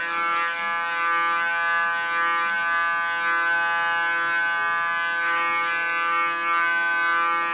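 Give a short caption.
Electric hair clipper running with a steady hum while trimming very short hair.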